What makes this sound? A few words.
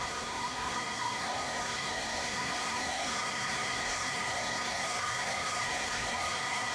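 industrial machinery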